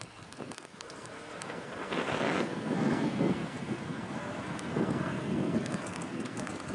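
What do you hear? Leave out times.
Wind buffeting the microphone of a camera moving through city streets, over a low vehicle rumble.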